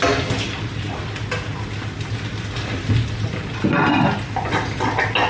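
Dumplings frying in oil in a wok, a steady sizzle, with a wooden spatula scraping and clicking against the pan as they are lifted out. A louder clatter of dishes about four seconds in.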